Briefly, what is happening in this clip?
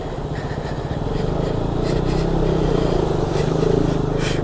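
Motorcycle engine running steadily at low speed while the bike is ridden through a shallow water crossing on a rough track.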